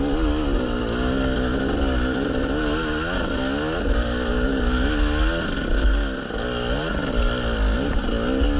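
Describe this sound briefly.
Dirt bike engine heard from on board, its pitch rising and falling repeatedly with the throttle as the bike rides over a rough trail, over a steady low rumble.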